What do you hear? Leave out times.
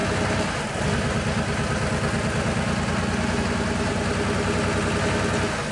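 1986 Porsche 911 3.2 Carrera's air-cooled flat-six idling unevenly.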